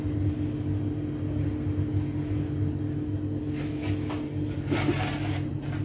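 A steady low mechanical hum, with faint scraping and light taps of hands working semolina-coated dough about three and a half to four and a half seconds in.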